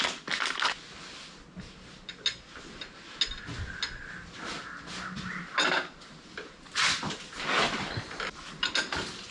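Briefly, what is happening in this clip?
Hand work on the tractor: scattered clinks and knocks of metal parts and tools.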